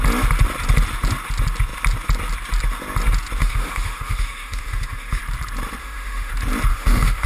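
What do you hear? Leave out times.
KTM enduro motorcycle's engine running under changing throttle on a rough dirt trail. Heavy low wind rumble and frequent knocks from bumps on the bike-mounted camera sit over it, and the loudness surges and drops constantly.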